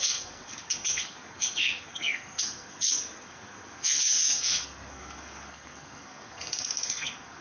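Budgerigars chirping in short, high, separate calls, with a loud cluster of chatter about three and a half seconds in and a quick rattling warble near the end.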